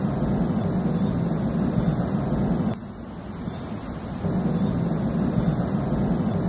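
Low, steady rumbling of a mountain debris flow and rockfall coming down the slope, dropping off for about a second and a half some two and a half seconds in before returning. Faint high chirps repeat over it about once a second.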